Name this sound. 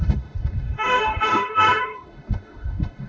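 vehicle horn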